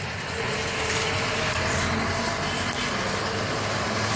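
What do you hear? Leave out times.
Engine and road noise heard from inside a moving cab, a steady low rumble.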